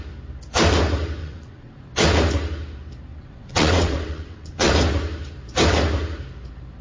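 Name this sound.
pistol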